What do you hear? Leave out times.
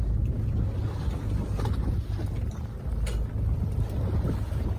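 A fishing boat's engine runs with a steady low rumble, with wind on the microphone and a few faint clicks now and then.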